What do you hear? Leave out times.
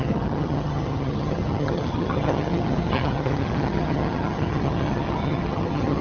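Steady low rumble and hum of a busy shopping mall's indoor ambience, with faint background voices.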